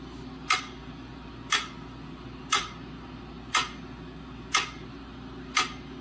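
Mechanical pyramid metronome ticking steadily at about one sharp tick a second (60 beats per minute).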